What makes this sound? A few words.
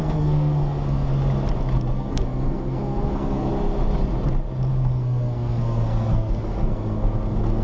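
car engine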